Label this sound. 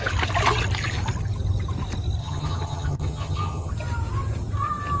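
fish splashing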